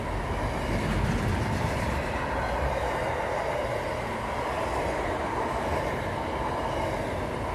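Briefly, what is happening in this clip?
Wagons of a double-stack container freight train rolling past, their steel wheels running steadily on the rails.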